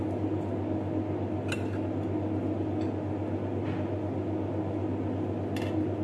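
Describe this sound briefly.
Eating by hand from a plate: about eight sharp clicks and light clinks of fingers and food against the plate, spread out at uneven intervals, over a steady low hum.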